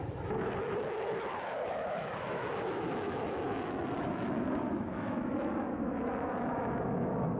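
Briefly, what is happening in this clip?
Fighter jet engine noise.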